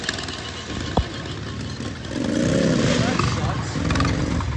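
ATV engine revving, its pitch rising and falling, loudest from about two seconds in until near the end.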